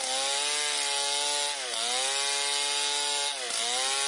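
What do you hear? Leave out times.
Stihl MS 382 two-stroke chainsaw running at full throttle while ripping a log lengthwise along the grain, its Oregon crosscut chain refiled into a ripping chain.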